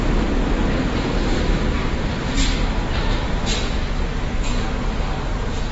Weilburg, Kreiskrankenhaus / hospital - entrance hall ambience
Weilburg hospital entrance area ambience
(Sony PCM D50, OKMII)
Weilburg, Germany